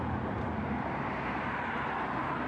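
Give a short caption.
Sharp clicks and knocks from a handheld phone being moved.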